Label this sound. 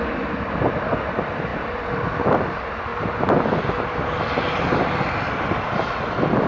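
aircraft engine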